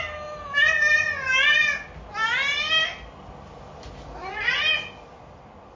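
Domestic cat meowing repeatedly: six drawn-out meows, several rising in pitch, with a pause of a second or two before the last.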